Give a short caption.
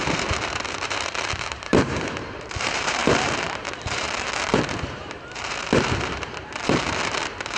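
Fireworks display.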